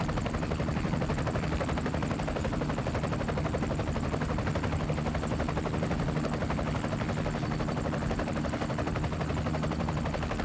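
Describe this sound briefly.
Multirotor drone's propellers and motors running: a loud, steady buzz with a thin high whine on top.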